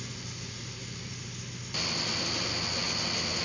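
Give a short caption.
Steady drone of a tractor-drawn John Deere 360 combine threshing, its machinery driven by the pulling Case IH 1056 XL tractor's diesel engine, with a strong low hum throughout.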